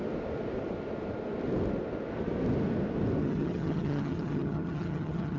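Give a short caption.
RC flying wing's electric motor and propeller whining steadily, the pitch stepping up or down a few times with throttle changes, over a loud rush of wind on the onboard camera's microphone.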